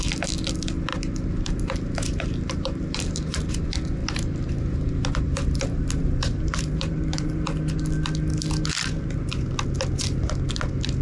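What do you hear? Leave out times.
Eurasian tree sparrows pecking seed from plastic trays: irregular sharp taps of beaks on the plastic and seeds cracking.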